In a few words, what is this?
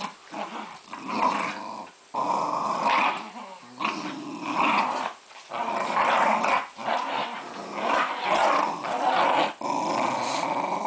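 dog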